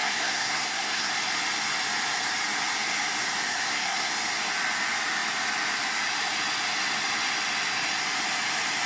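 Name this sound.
hair dryer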